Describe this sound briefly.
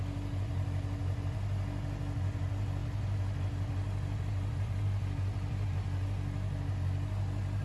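Honda CBR650R inline-four motorcycle engine started after a single click.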